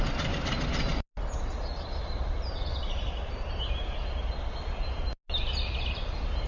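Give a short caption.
Tractor engine running steadily, with the sound cut off briefly a few times.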